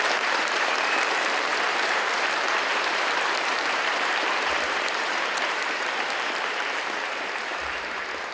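Large crowd applauding steadily, a dense wash of clapping that tapers off near the end.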